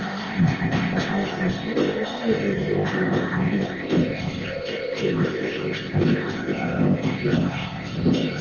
Qingshui District, Taichung - funeral ceremony
Traditional funeral ceremony in Taiwan, Sony PCM d50 + Soundman OKM II
台中市西區, 台中市, 中華民國, 12 May 2013, ~11:00